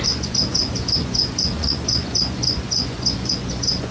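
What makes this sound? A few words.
cricket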